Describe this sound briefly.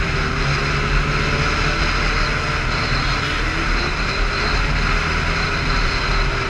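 Motorcycle engine running under way, its pitch shifting with the throttle and gear changes, with a steady rush of wind over the microphone.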